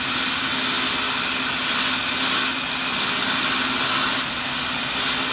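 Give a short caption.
Angle grinder fitted with a sanding disc running steadily, with a small wooden piece pressed against it again and again: a steady motor hum under a rasping hiss that swells with each pass.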